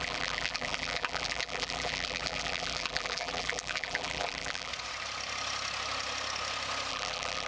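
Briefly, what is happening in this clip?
Massey Ferguson 135 tractor engine running steadily as it pulls and drives a Ferguson potato spinner lifting potatoes, the spinner's tines throwing soil.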